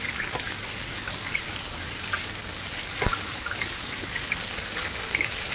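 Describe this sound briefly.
Batter-coated tomato slices (tomato bhajia) deep-frying in a large kadhai of hot oil: a steady sizzling crackle with a few sharp clicks.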